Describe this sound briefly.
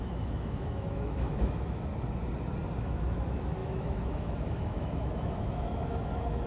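Inside a Washington Metro 6000-series railcar picking up speed: a steady rumble of wheels and running gear on the track, with a faint rising whine from the propulsion.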